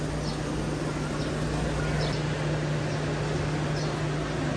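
A steady low mechanical hum over a wash of background noise, with a few short faint high chirps.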